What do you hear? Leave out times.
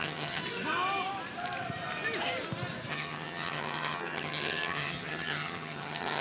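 Several voices calling and shouting over one another across a football pitch during open play, over steady stadium ambience.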